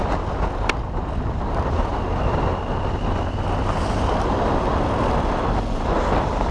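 Aprilia Tuareg 660 motorcycle underway, its parallel-twin engine running steadily under loud wind rush on the microphone.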